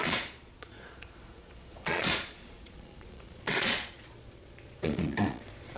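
Pneumatic upholstery staple gun firing staples through padding into a wooden tack strip on a chair frame: a series of sharp shots about a second and a half apart, each trailing off quickly.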